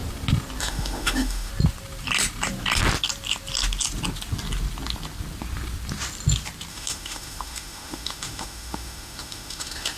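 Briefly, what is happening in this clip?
Kitten eating dry kibble from a bowl: faint, irregular crunching and clicking of chewing.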